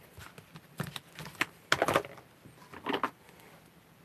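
Clear plastic stamping supplies handled on a desk: a stamp-set case and an acrylic stamp block clicking and tapping. The clicks are irregular, with a cluster of louder clacks about two seconds in and another just after three seconds.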